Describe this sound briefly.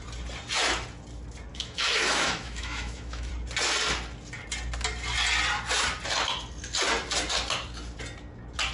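A roll of tape being pulled off in repeated short rips as it is wound around a shovel handle, with small clicks from handling the handle between pulls.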